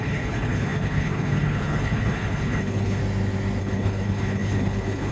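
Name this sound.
spoon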